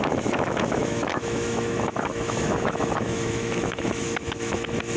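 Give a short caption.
Small outboard motor running at a steady speed, pushing an open dinghy through the water, with wind buffeting the microphone and the wash of the wake.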